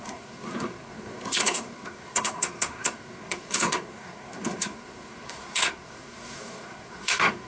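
Sharp metal clicks and clacks from the workings of an antique National Cash Register Model 39, handled by hand under its raised top lid. There are about a dozen irregular clicks, the loudest around two, four, six and nearly seven and a half seconds in, some with a short bright metallic ring.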